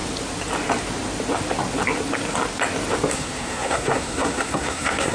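Close-up chewing of a mouthful of pork liver salad and sticky rice, mostly soft wet mouth clicks scattered throughout. Light scrapes and knocks of a wooden spoon on the metal tray come in as rice is scooped.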